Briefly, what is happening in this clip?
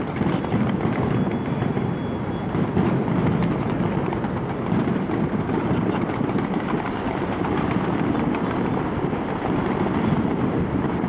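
Fireworks going off at a distance, a dense steady wash in which the separate bangs and crackles run together.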